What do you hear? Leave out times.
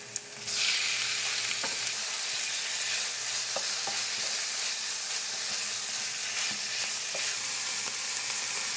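A knife chopping raw pork on a wooden cutting board, in uneven sharp knocks.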